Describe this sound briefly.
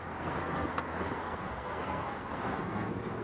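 Traffic noise from passing cars mixed with wind rushing over a microphone carried on a moving bicycle.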